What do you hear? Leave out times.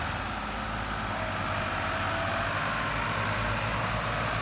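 Ford diesel tractor engines running steadily.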